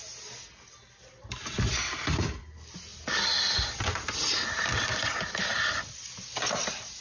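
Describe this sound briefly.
Household handling noises: irregular knocks, bumps and clatters of things being moved and set down, with scraping and rustling in between.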